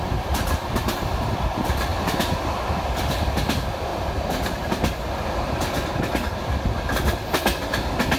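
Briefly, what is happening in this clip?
Passenger train running along the line, heard from an open carriage window: a steady rumble of wheels on rail with clickety-clack as the wheels pass over rail joints at irregular intervals.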